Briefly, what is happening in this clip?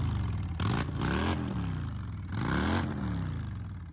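2021 Indian Chief Dark Horse's Thunderstroke 116 air-cooled V-twin running through a Freedom Performance Sharp Curve Radius exhaust.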